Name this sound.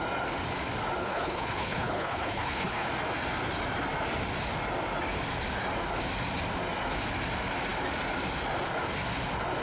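freight train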